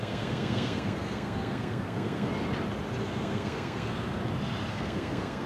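Freight train of covered hopper cars rolling slowly past, a steady rumble of steel wheels on the rails.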